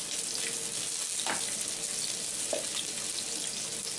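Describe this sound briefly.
Skin-on red snapper fillet frying skin-side down in grapeseed oil in a hot nonstick pan: a steady sizzle.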